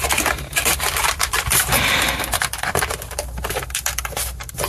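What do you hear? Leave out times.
A cardboard One Piece Card Game OP-05 booster box being opened by hand: its top flap is pried up and folded back, giving a run of faint light clicks, taps and rustles of card stock.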